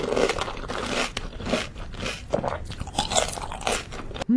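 Close-up crunching and chewing of crisp pani puri shells, a dense run of crackles and snaps. Near the end a voice starts a rising, then steady 'mmm' of enjoyment.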